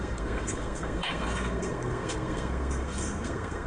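Light metallic clinks and taps as a length of V-notched steel angle iron is handled in a workbench vise, with one sharper clink a little over a second in.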